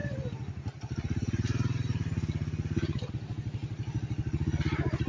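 Small motorcycle engine running at low speed over a rough, muddy dirt track, its exhaust pulsing steadily. The engine briefly eases off about half a second in, then gets louder near the end as the throttle opens.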